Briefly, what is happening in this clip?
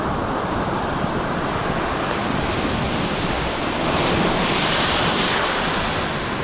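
Ocean surf rushing steadily.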